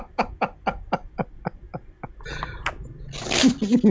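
A man laughing, a quick run of short 'ha' pulses about four a second that fade away over the first two seconds. Near the end comes a short, louder slurp of a sip from a mug.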